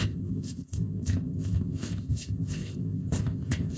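A deck of tarot cards being shuffled by hand: a quick, irregular run of soft card slides and slaps, about three a second, over a faint steady hum.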